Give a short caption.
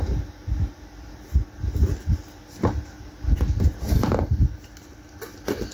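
Close-up handling noise: irregular clicks, knocks and low bumps of objects being picked up and moved about.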